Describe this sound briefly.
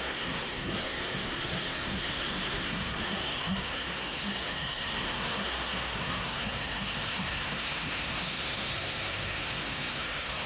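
GWR 'Large Prairie' 2-6-2T steam tank locomotive No.4160 working towards and past, its steam hiss and exhaust beats growing steadily louder as it approaches.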